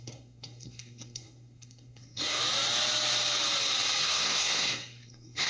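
Cordless drill driving a short Phillips screw through a metal corner bracket into a wooden frame. It runs for about two and a half seconds starting about halfway in, its whine rising as it spins up and then sagging slightly. A few light clicks of handling come before it, and short knocks come near the end.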